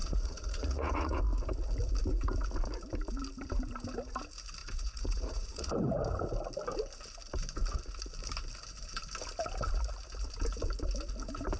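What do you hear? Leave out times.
Muffled underwater water noise heard through a camera housing.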